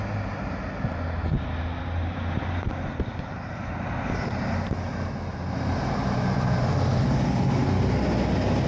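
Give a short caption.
Class 156 Super Sprinter diesel multiple unit passing close by.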